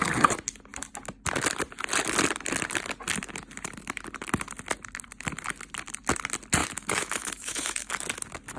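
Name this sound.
foil wrapper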